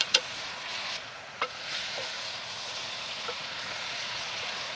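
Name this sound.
frying food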